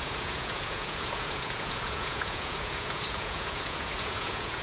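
Steady monsoon rain falling, with a few scattered drops ticking close by.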